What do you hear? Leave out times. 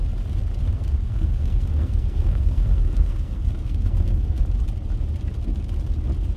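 Road noise from a vehicle driving in the rain.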